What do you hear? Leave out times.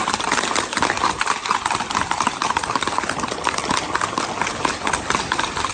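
Several horses' hooves clattering on a paved road, a fast, dense run of hoof strikes as the group of ridden horses moves along at a quick gait.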